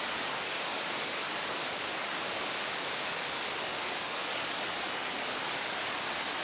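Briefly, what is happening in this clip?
Steady, unbroken rush of Shirahige Falls, white water cascading over rocks into a fast river.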